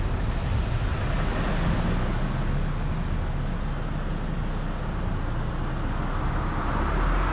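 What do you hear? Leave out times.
A car driving along a road, recorded by a mounted GoPro: steady low rumble of engine, tyre and wind noise.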